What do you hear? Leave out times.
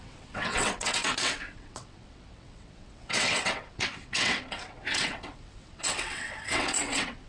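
Plastic Meccano Junior construction-toy parts (strips, bolts and nuts) handled and set down on a wooden tabletop: irregular clicks and clatters, with short rustles in between.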